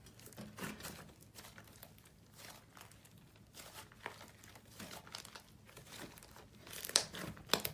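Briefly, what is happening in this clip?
Snow butter slime squished and kneaded by hand, giving an uneven run of small crackles and pops.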